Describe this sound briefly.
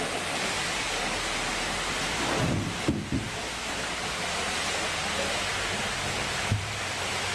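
Steady, loud rushing noise of the oil mill's running machinery.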